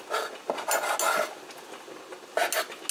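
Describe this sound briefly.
Kitchen knife cutting through soft rolled dough against a wooden cutting board.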